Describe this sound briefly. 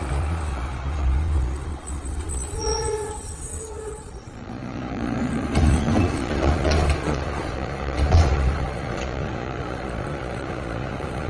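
Garbage truck diesel engines running as the trucks move along the street.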